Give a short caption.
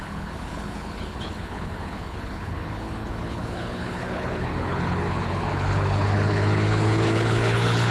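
Small dirt bike's engine running as it laps the track.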